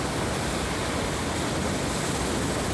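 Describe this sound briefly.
Sea surf breaking over rocks and washing up a pebble beach, a steady rushing wash, with wind rumbling on the microphone now and then.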